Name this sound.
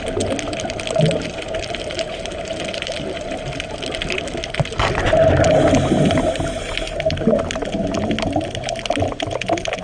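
scuba bubbles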